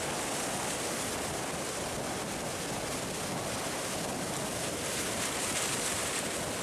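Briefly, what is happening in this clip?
Sea surf breaking and washing over shoreline rocks: a continuous rush of water.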